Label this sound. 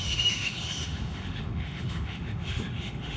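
birds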